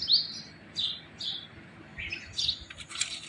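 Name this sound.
bird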